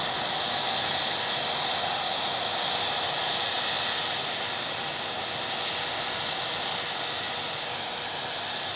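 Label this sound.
combine harvester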